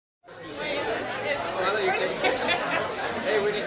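Many people talking at once in a large room, a loud hum of overlapping chatter, cutting in suddenly about half a second in.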